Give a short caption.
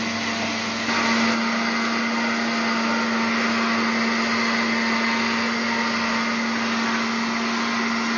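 Electric countertop blender motor running steadily while blending.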